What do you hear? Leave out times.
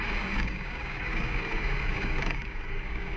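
Onboard sound of a brushless 1/10-scale short course RC truck driving over gravel. The electric motor whines up and down with the throttle over constant tyre and gravel noise, with frequent knocks from bumps.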